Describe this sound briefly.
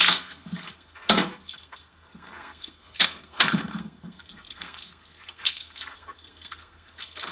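Dungeness crabs being cleaned by hand: the shells crack and tear apart as the back shell and leg clusters are pulled off and the gills peeled away, and pieces drop into a plastic bucket. The result is an irregular string of sharp cracks and wet snaps over a steady low hum.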